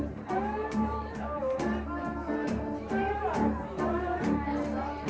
Three Muses, Frenchmen Street, New Orleans, Louisiana - Sound of NOLA
Just a taste.. Three Muses on Frenchmen, Luke Winslow King plays, chatterers chatter, sounds of traffic coming through the open door
Tascam DR100 MK2
LA, USA, 6 September 2012, 22:30